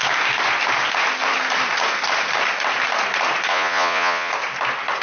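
Audience applauding, a dense patter of hand claps that thins out and gets quieter near the end.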